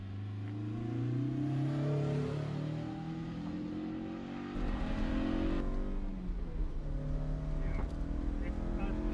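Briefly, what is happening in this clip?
Honda S2000's four-cylinder VTEC engine pulling hard, its note climbing steadily in pitch.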